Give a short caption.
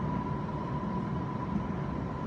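Beijing Line S1 medium-low-speed maglev train running, heard from inside the carriage.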